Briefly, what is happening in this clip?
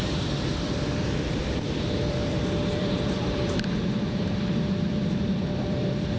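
Steady jet cabin noise of an Embraer 195 in flight: a constant rumble of its turbofan engines and the airflow, with a steady whine.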